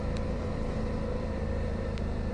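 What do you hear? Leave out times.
Suzuki V-Strom 650's V-twin engine running steadily at low town speed, heard from the rider's seat.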